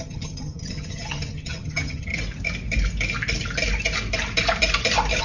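Wire whisk beating yeast, sugar and lukewarm water in a bowl: a fast run of light clicks and taps as the wires strike the bowl, busier in the second half.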